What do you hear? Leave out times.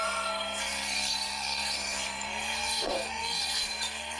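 Backpack brush cutter engine running steadily at cutting speed.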